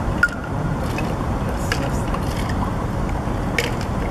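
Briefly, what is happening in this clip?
A metal cocktail shaker being poured into glass tumblers, with a few light clinks of metal against glass.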